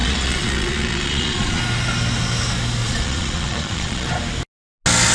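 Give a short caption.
Diesel engine of a small wheel loader running steadily close by.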